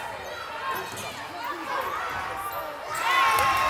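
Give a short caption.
A basketball dribbled on a hardwood gym floor, with sneakers squeaking and players and spectators calling out.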